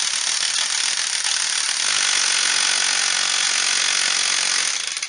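Impact wrench hammering continuously through a long extension on the drive clutch bolt of a seized Polaris 400 two-stroke ATV engine, stopping a little over four and a half seconds in.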